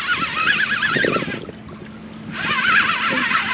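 Fishing reel being cranked to wind in a hooked fish: a whine that wavers up and down in pitch with the cranking, in two spells with a short pause near the middle, over a faint steady low hum.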